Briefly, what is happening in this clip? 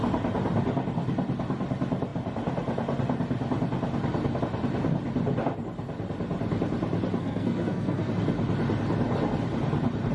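Running noise of a Bm235 passenger coach at the tail of a moving train: steel wheels rolling on the rails in a steady rumble.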